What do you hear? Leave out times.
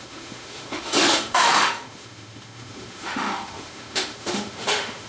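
Scattered clinks and clatters of metal cookware and utensils.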